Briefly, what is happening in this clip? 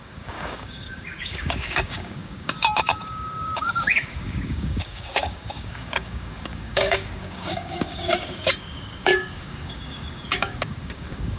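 A run of sharp clicks, knocks and clinks from cooking gear being handled, some ringing briefly, with a few short bird chirps in the background.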